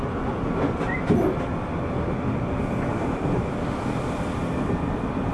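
Interior running sound of a JR 205 series 600 subseries electric commuter train at speed: a steady rumble of wheels on the rails with a faint hum and a few light clicks.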